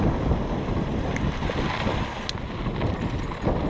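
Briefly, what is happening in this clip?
Wind buffeting the microphone of a camera on a mountain bike riding downhill, over a steady rumble of tyres rolling on a dirt trail, with a few sharp knocks and rattles from the bike.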